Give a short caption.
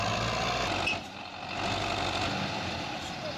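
Massey Ferguson 260 tractor's three-cylinder diesel engine running hard under heavy load while hauling an overloaded sugarcane trolley. The sound is continuous.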